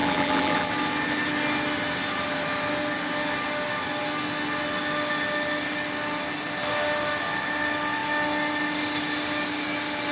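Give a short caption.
Multi-spindle CNC tenoning machine running, its router spindles cutting tenons in wooden chair parts: a loud, steady mix of several constant tones over a broad cutting hiss.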